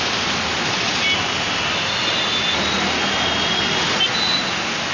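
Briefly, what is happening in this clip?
Road traffic running steadily, with vehicle horns honking several times.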